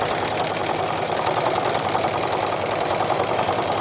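Home sewing machine fitted with a walking foot, running steadily at speed as it stitches a straight quilting line through the layers of a quilt, a fast, even needle rhythm.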